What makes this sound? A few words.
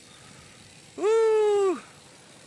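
horn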